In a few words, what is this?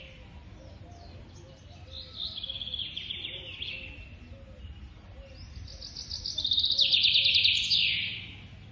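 animal call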